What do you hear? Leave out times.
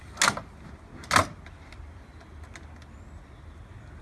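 Sharp clicks and clacks of a tripod being unfolded, its legs spread and their locks set, coming in scattered bursts.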